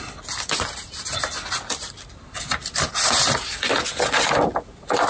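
Paper and craft materials being handled on a tabletop: on-and-off rustling with small clicks and taps, louder after about three seconds.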